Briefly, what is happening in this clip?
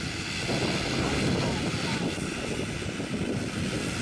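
Turboprop engines of an ATR 72-600 running on the ground during engine start.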